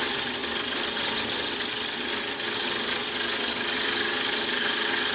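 Milling machine spindle running steadily as a 4 mm tapping drill cuts down into a cast-iron steam chest.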